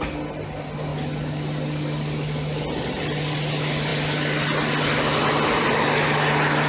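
Air-conditioned LHB passenger coaches rolling past close by, with a steady low hum and a few wheel clicks near the start. A broad rushing noise builds over the second half and is loudest near the end.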